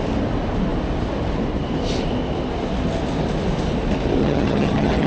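Wheels of several rolling suitcases rumbling steadily over a hard floor as they are pulled along.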